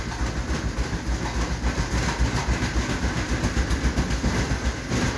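Samsung front-load washer shaking violently in a runaway spin, a loud fast rumbling clatter of the drum and loose cabinet panels banging; the machine is failing, its top panel already shaken off.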